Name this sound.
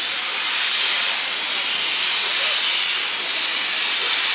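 steam locomotive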